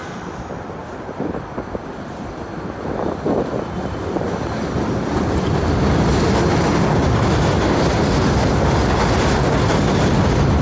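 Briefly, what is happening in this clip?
Mixed R68/R68A subway train pulling into an elevated station.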